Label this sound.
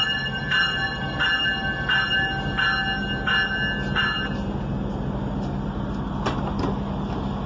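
train bell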